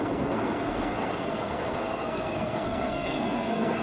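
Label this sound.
freight train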